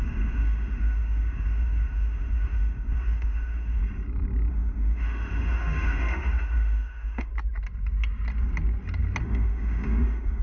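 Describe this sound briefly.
Wind buffeting the microphone of a camera on a moving mountain bike, a heavy steady rumble, along with the hum of its tyres rolling on tarmac.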